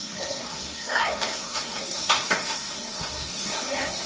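A young child's high voice is heard briefly about a second in, and a few sharp clicks follow, all over a steady hiss.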